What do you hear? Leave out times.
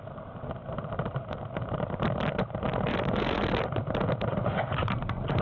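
Wind buffeting the microphone and the rumble and rattle of a mountain bike riding a rough dirt track, loud and jolting, easing off briefly a few times.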